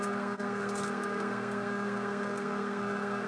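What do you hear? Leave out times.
Steady whirring hum of a kitchen appliance's fan motor, unchanging throughout, with a few faint light ticks now and then.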